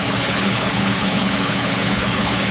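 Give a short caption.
Steady machine hum: a low, unchanging drone with an even whirring hiss over it, like a fan or electrical unit running.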